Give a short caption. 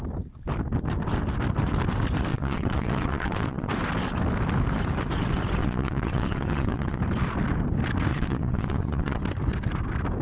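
Strong wind buffeting the microphone: a loud, steady rumble with a few brief lulls.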